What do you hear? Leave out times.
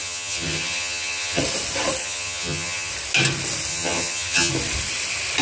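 Boiled tripe frying in oil and masala in a stainless steel pot, with a steady sizzle.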